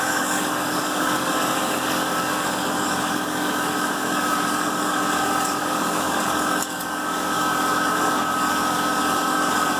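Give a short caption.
Kubota B2650 compact tractor's three-cylinder diesel engine running steadily as the tractor travels with a loaded front bucket.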